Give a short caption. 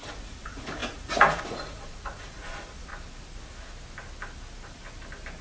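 A shot glass and a pencil handled on a wooden board.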